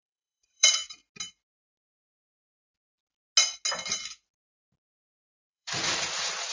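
Two short bursts of crockery clinking, about two and a half seconds apart, as syrup-soaked ladyfingers are handled between a plate and a ceramic baking dish, then a hiss of noise lasting about a second and a half near the end.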